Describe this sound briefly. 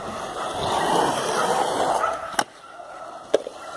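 Skateboard wheels rolling over concrete, a continuous gritty rumble that swells and fades as the board passes, broken several times by sharp clacks of the board striking the ground.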